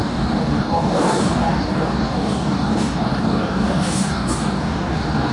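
Indistinct chatter of several people in a room over a steady low rumble, with a sharp click right at the start.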